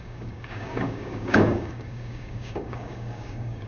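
Second-row seat of a 2014 Chevrolet Traverse being folded down flat: a soft click, then the seatback lands with one sharp thud about one and a half seconds in, followed by a smaller knock.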